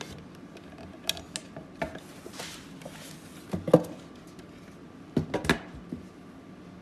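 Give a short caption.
Wooden shoe locker with a metal key lock being opened, shut and locked: a scattered run of clicks and knocks over a steady low room hum.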